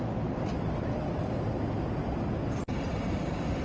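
Steady low rumble of an airliner cabin in flight, the engine and airflow noise heard from the seat. It cuts out for an instant nearly three seconds in.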